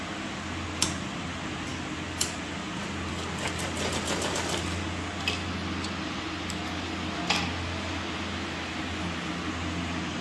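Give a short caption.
Cloth being handled and shifted on a wooden table.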